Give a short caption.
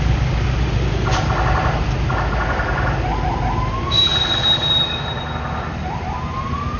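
Heavy truck engines running low.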